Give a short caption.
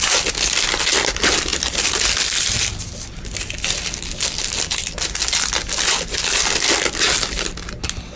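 Foil wrappers of trading-card packs crinkling and tearing as the packs are ripped open by hand, in repeated bursts with short pauses between.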